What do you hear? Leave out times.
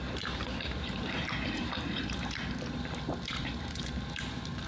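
Close-miked eating of a fried Philly cheesesteak egg roll: faint, scattered clicks and crunches of chewing.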